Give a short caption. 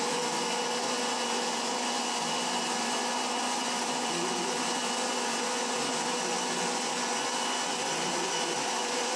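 Glass-jar countertop blender switched on and running steadily at full speed, puréeing frozen corn with a little boiling water. The motor is loud.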